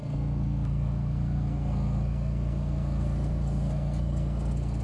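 Porsche 911 GT2 RS's twin-turbocharged 3.8-litre flat-six idling steadily, loud and deep, after a brief break right at the start.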